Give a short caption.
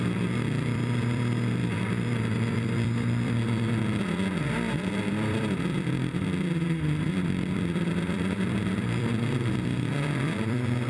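Quadcopter's electric motors and propellers whirring, heard from the camera mounted on the craft itself.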